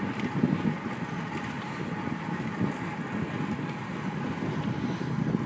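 Wind buffeting the microphone of a camera on a bicycle being sprinted along a road: a steady, even rush.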